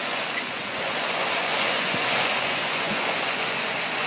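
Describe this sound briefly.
Heavy rain pouring steadily in gusty wind, a constant even rush of water.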